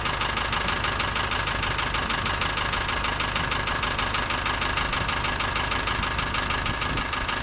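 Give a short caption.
Ford 555D backhoe's Ford diesel engine running steadily.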